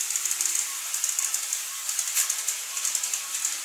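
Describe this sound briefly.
KATO N-gauge electric model trains running on the layout's track: a steady high-pitched whirring hiss from the motors and wheels, with a dense rattle of fine clicks.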